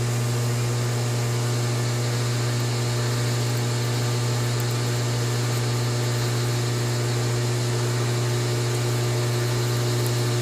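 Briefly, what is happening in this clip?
Metal lathe running steadily with a low, unchanging electric-motor hum while a chamber reamer is fed into a rifle barrel.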